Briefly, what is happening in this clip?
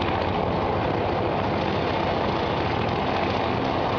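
Small engine of a Nimbus Junior 2 motorized dumper (Motorjapaner) running steadily while the walk-behind machine clears snow with its front plow blade.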